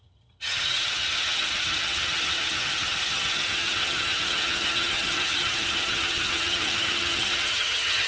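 Snap-on 14.4 V cordless ratchet's motor and gear head running at full speed with a steady whir, starting about half a second in and cutting off near the end. The head is freshly packed with grease and wrapped in a rag, and the run is to throw out the excess grease.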